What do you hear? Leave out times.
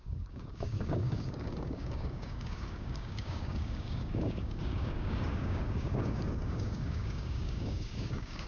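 YT Capra mountain bike descending a dirt downhill trail at speed: wind noise on the camera microphone over the rumble of knobby tyres, with frequent knocks and rattles from the bike over rough ground.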